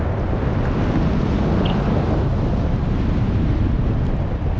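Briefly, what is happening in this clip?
Wind buffeting the microphone: a steady loud rush.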